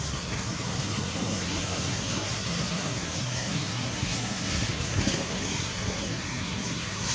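Steady low hum and rumble of outdoor background noise, like a distant engine or traffic, with a brief faint knock about four and a half seconds in.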